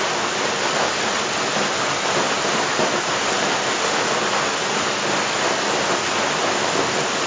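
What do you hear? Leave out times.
Small waterfall pouring into a rocky pool.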